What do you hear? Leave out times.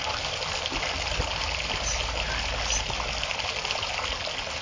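Water pouring steadily from a bathtub spout.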